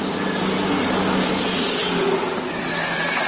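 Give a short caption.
Passenger trains passing close by: a CrossCountry Voyager diesel multiple unit comes up and goes past with its underfloor engines running and its wheels on the rails.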